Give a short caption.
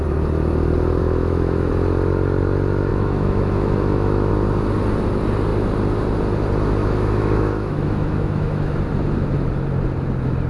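Motorcycle engine running on the move with wind rushing over the onboard microphone.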